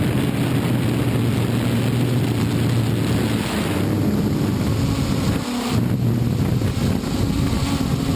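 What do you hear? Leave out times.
Hexacopter's electric motors and propellers buzzing steadily, picked up close by the onboard camera, with wind noise on the microphone.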